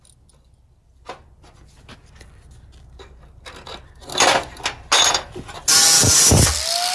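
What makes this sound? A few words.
angle grinder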